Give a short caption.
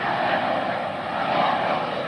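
Jet airliner's engines at climb power as it climbs away after takeoff.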